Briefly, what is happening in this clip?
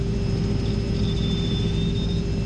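Robinson R66 helicopter in flight, heard inside the cabin: the steady drone of the turbine engine and rotor with a high whine.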